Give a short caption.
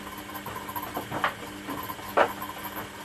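Beko front-loading washing machines in a delicate wash cycle.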